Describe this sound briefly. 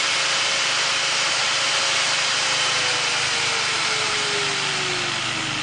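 Angle grinder's electric motor running unloaded with no disc fitted, fed through a dimmer-type speed controller.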